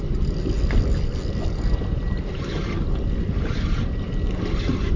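Wind buffeting the microphone over water lapping against the hull of a small boat at sea: a steady, gusty rushing noise.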